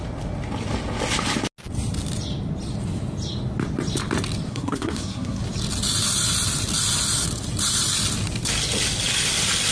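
Dry rice grains poured through a plastic funnel into a plastic bottle, a hissing rush that comes in surges over the last few seconds. Before that, a quick run of sharp plastic knocks.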